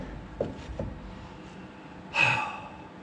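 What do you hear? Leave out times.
Irregular clunks, knocks and scrapes of metal parts and tools being worked under a car while a steering rack is fitted.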